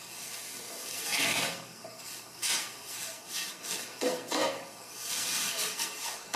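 A paintbrush sweeping soot off the underside of a metal wood-stove top plate: scratchy bristle strokes on the metal, several of them short and sharp.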